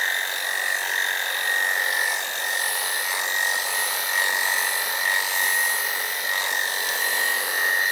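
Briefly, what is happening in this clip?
Electric dog grooming clippers running with a steady high buzz while shaving through a poodle's coat.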